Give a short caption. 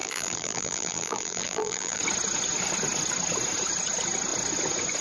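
Steady high chirring of field insects.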